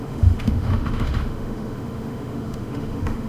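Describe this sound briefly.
Computer keyboard keys and mouse buttons clicking in small scattered clusters as modelling shortcuts are entered.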